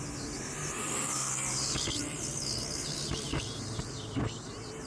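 Road noise heard from inside a moving car at highway speed: a steady hum and tyre hiss that swell briefly about a second in, with a few short knocks later on.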